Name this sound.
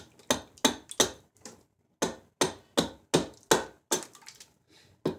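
hatchet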